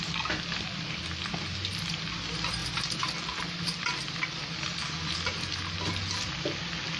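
Pasta sizzling in a steel frying pan on the heat: a steady frying hiss with a low hum beneath and scattered light clicks and scrapes of utensils.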